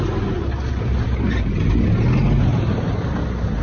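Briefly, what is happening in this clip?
Diesel engine of heavy earth-moving machinery running under load.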